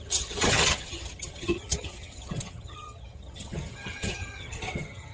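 A bundle of dry firewood sticks set down on an earthen floor with a rustling clatter about half a second in, followed by a few light knocks of wood. Hens cluck faintly in the background.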